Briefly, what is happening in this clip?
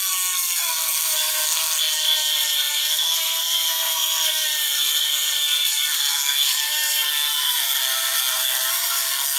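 Handheld rotary tool with a sanding drum running at high speed against a rusty metal ring, sanding off rust and old paint, its whine wavering and sagging as the load changes.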